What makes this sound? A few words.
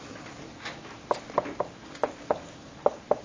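marker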